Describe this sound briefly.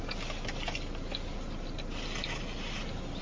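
A steady low hum inside a running car, with faint chewing and small mouth clicks from someone eating a breaded chicken fry.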